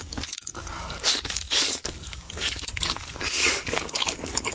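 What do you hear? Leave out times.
Close-miked eating sounds of pizza being bitten and chewed: crisp crust crunching and wet mouth sounds, over and over without a break.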